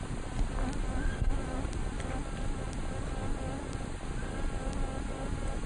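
A flying insect's wavering whine buzzing near the microphone, over a steady low wind rumble.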